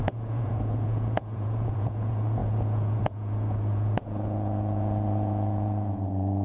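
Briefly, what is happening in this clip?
Ford Sierra Sapphire Cosworth's turbocharged 2.0-litre four-cylinder heard at the tailpipe through a Mongoose exhaust while driving.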